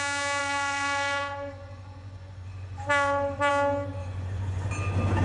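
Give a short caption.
Diesel locomotive horn sounding for a grade crossing.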